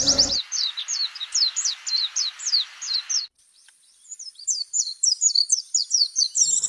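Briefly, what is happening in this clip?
White-eyes (pleci) singing: fast, high twittering runs of quick chirping notes, in several stretches that change abruptly from one to the next.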